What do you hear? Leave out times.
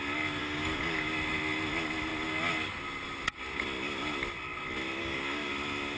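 Dirt bike engine running hard while climbing a trail, its pitch repeatedly rising and dropping as the throttle opens and the gears change.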